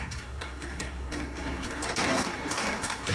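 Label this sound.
knocking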